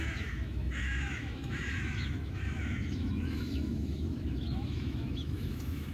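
A bird gives five harsh calls, about one a second, then stops; a steady low rumble runs underneath.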